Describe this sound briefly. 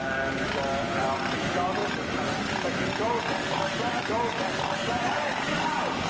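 A pack of small two-stroke moped engines revving together at a mass race start. Many whines rise and fall over one another.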